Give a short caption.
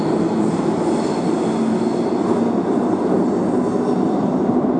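Electric multiple unit pulling out of an underground platform. The traction motors' whine rises steadily in pitch as it gathers speed over a continuous rumble of wheels on rail.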